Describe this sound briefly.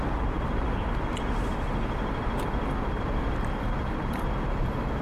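Steady outdoor background rumble, like distant traffic, with a faint constant high-pitched tone and a few small scattered clicks.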